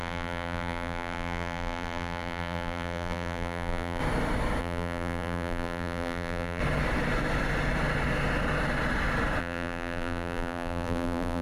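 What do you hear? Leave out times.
Jet airliner engines running steadily.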